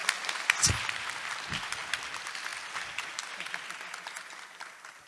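Audience applauding, the clapping slowly dying away until it stops near the end.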